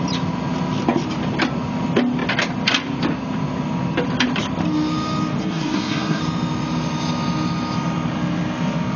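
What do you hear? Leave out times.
New Holland Kobelco E80B midi excavator digging: its diesel engine runs steadily under load, with a whine that comes and goes as the boom and bucket move.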